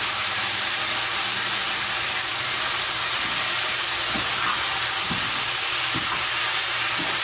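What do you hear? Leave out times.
Chicken feet in sweet soy sauce sizzling in a frying pan over a gas flame, with a spatula scraping and knocking against the pan as they are stirred.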